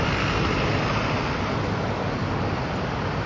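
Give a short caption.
Steady city road traffic: cars and buses moving through a busy intersection, with the low rumble of an elevated expressway.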